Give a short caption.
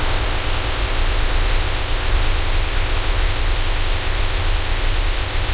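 Loud, steady hiss like static, unchanging throughout, with a constant low hum beneath it.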